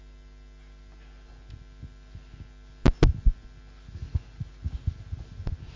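Steady electrical mains hum in a PA or recording chain, broken about halfway by a sharp double knock, the loudest sound, followed by a run of soft, irregular low thumps.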